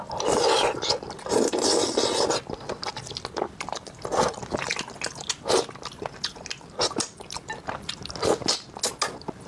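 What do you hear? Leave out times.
Close-miked eating sounds: wet chewing and many sharp lip smacks while eating sauced stewed fish.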